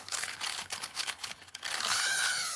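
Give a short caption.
Hard plastic toys clattering and rustling against each other as they are rummaged through in a plastic basket, in two long stretches.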